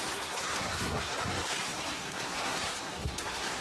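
Water splashing and churning as a cast net crammed with fish is dragged through a shallow river, the trapped fish thrashing at the surface. Heavier splashes come about a second in, and there is a single sharp knock a little after three seconds.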